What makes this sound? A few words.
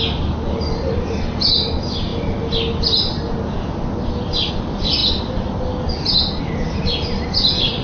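bird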